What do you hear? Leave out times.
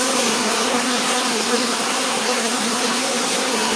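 Many honeybees buzzing in a steady hum as they swarm over a honey-smeared uncapping fork, licking it clean.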